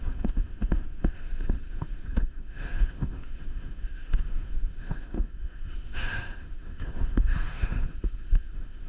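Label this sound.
skis on snow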